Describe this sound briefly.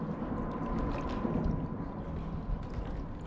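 Wind on the microphone and water lapping against a fishing boat's hull.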